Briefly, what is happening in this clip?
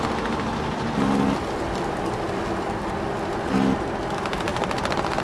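Farm tractor engine running steadily.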